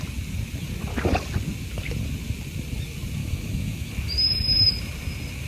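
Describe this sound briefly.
Footsteps squelching and splashing through a flooded, harvested rice paddy, with wind rumbling on the microphone.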